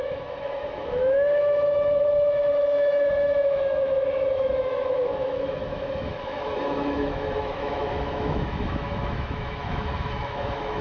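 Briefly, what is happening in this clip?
Steam locomotive whistle of Reading & Northern 2102 blowing two long blasts, a short toot and a final long blast, the grade-crossing signal, each blast rising as it opens and sagging as it closes. Under it runs the steady rumble and clatter of the passenger car rolling on the rails.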